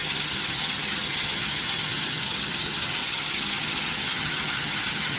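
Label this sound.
steam locomotive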